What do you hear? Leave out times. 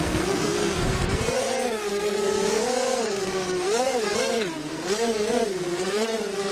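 FPV racing quadcopter's brushless motors and propellers whining, heard from the camera on the quad. The pitch swoops up and down again and again with the throttle.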